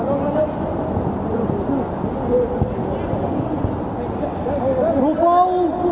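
Distant shouts and calls from players on a football pitch over a steady hiss of outdoor ambience, with a louder, drawn-out shout near the end.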